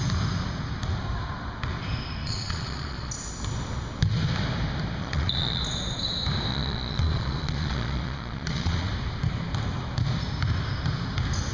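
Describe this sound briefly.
Basketballs bouncing on a hardwood gym floor during play, with short high sneaker squeaks scattered throughout and players' voices underneath.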